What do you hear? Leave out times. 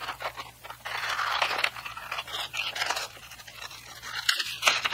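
Scissors snipping through a sheet of paper in a string of short, crisp, irregular cuts, with the paper rustling between them.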